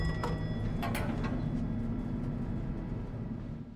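An elevator's arrival chime rings out over the first second while the elevator's sliding doors open with a steady low rumble and a few clicks. The rumble stops just before the end, as the doors finish opening.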